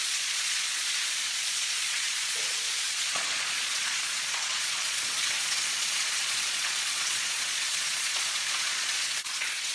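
Backed-up sewage gushing out of an opened overhead cast iron drain pipe and splashing down in a steady, rain-like rush: the contents of a main sewer line blocked by a clog, now pouring out.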